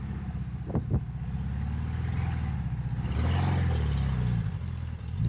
Sound effects > Vehicles
PORSCHE 912 engine sound after 9 years of restauration (imperfect)
A field-recording of a Porsche 912 after 9 years of restauration, recorded with an Audio-Technica AT2020 into Ableton, windy day (wind-pops @ 0:04 , 0:09-0:10)
912, Engine, oldtimer, Porsche, raw, restauration